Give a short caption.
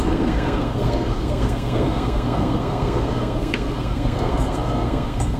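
A steady, low machine rumble with a few faint, sharp clicks.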